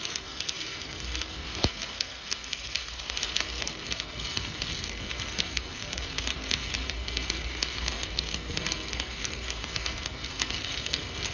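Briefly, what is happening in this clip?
Shielded metal arc (stick) welding with a 1/8-inch 7018 electrode at about 108 amps, running a vertical-up bead: the arc crackles and sizzles steadily with a dense patter of small pops.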